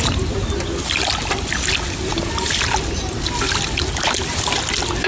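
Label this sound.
water splashing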